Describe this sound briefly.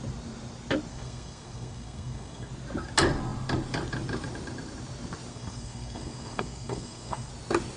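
Overheated battery cells venting inside a toaster oven.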